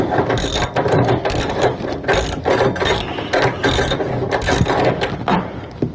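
Ratchet wrench with a 3/4-inch socket clicking rapidly as the top nut of a Harley Dyna rear shock is spun off; the clicking runs for about five seconds, then eases to a few scattered clicks.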